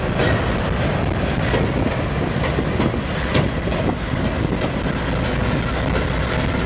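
Norfolk Southern freight train rolling across a steel truss railway bridge, its wheels clacking over the rail joints, with scattered sharp knocks. Covered hopper cars pass, then diesel locomotives.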